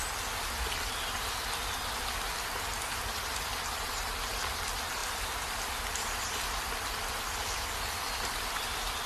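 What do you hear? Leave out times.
Heavy rain falling steadily.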